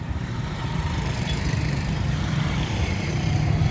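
A motor vehicle engine running on the road, growing slowly louder.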